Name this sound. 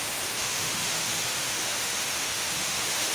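rain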